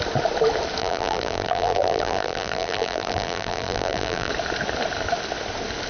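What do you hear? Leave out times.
Muffled underwater sound picked up by a camera in a waterproof housing: a steady bubbling, watery hiss with scattered sharp clicks and knocks.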